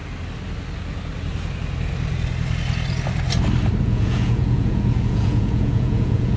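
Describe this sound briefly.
A 2004 Dodge Ram 1500's 5.7-litre Hemi V8 idles steadily out of the exhaust tip.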